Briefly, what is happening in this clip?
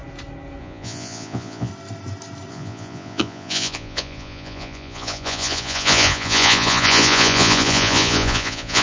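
Cooking at a nonstick frying pan: scattered knocks and clatter of a wooden spatula and food dropping into the pan.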